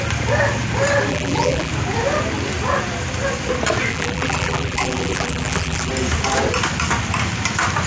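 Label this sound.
cooking pot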